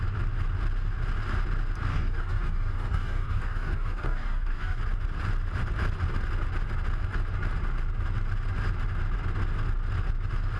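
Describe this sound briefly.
Audi A3 driving at a steady pace, heard from a camera mounted outside low on the body beside a front wheel: an even, steady rumble of road and wind noise.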